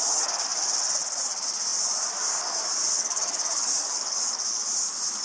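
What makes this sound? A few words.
insects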